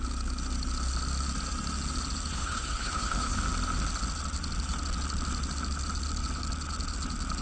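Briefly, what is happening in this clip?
Go-kart engine running at speed, heard loud and close from a camera mounted on the kart, with small swells in level as the driver goes through the corners and along the straights.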